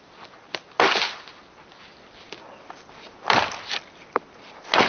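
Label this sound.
wood knocking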